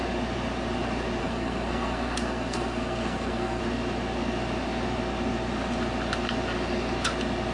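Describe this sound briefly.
Scattered light plastic clicks and taps of a wireless computer mouse being handled and turned over in the hands.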